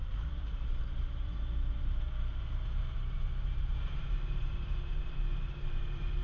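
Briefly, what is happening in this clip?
Case 580 backhoe's diesel engine running under load while pushing snow, heard from inside the cab, with a steady whine over the engine note.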